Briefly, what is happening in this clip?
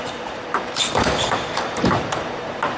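Table tennis rally.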